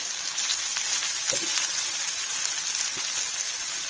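Shallots, garlic, curry leaves and dried red chillies sizzling in a little oil in a metal kadai: a steady frying hiss. A few light knocks come as spoonfuls of coriander powder go into the pan.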